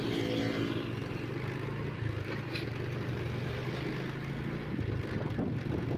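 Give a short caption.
Riding a motorbike along an open road: the engine runs steadily under wind rushing over the microphone.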